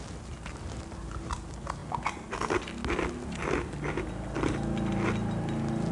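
Close chewing and mouth smacking of someone eating, with small clicks and taps from fingers working food on a plate. About four and a half seconds in, a steady low hum sets in under the eating sounds.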